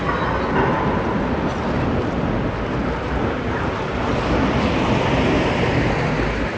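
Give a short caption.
City street traffic: steady road noise from passing cars.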